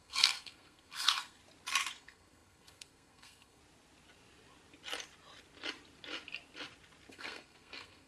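Raw celery stick bitten and chewed: three loud, crisp crunches about half a second in, then softer crunchy chewing through the second half.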